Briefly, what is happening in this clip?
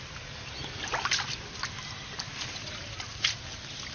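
Water sloshing and running out of a plastic-bottle fish trap as it is lifted out of a pond.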